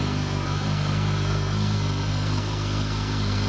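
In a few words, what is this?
motorcycle engine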